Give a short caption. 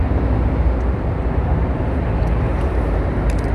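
Steady low outdoor background rumble.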